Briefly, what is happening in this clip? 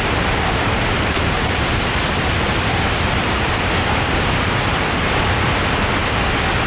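A steady, even rushing hiss with no rhythm, pitch or change in level.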